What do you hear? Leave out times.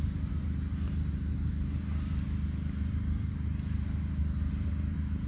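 An engine running steadily with a low, even hum.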